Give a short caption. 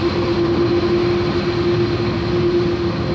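Airbus A330-202 airliner's jet engines running at low taxi power as it turns onto the runway: a steady droning hum over a broad whoosh.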